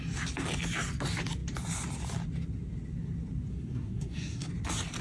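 Pages of a glossy album photo book being turned by hand: paper rustling and sliding for the first couple of seconds, then again briefly near the end.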